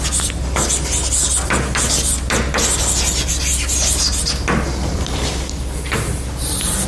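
Chalk writing on a blackboard: faint, irregular scratching and tapping strokes.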